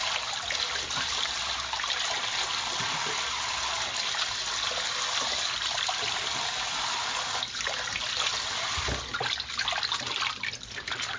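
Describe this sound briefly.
Kitchen tap running into a stainless-steel bowl of water and young radish greens.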